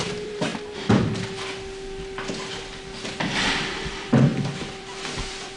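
Knocks and thumps of a wooden chair being moved as someone sits down at a desk, the two loudest about a second in and near the end. A steady held tone runs underneath.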